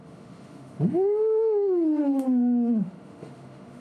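A man's long, wordless moan of delight at the taste of food, lasting about two seconds: the pitch leaps up, then slides slowly down.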